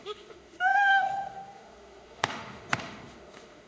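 A long, held shouted call, then two sharp stomps about half a second apart, echoing in a gymnasium: the opening of a masked step team's chant and step routine.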